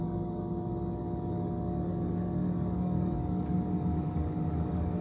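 Quatro DFH1000 ductless fume hood's extraction fan ramping up on its lowest setting: a steady hum with several held tones over a rush of air, pretty noisy.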